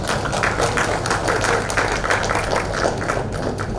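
Audience applauding: a dense, uneven patter of hand claps.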